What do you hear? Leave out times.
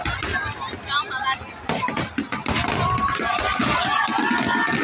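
Aerial fireworks bursting in a string of sharp bangs, mixed with the chatter and calls of a large crowd of onlookers.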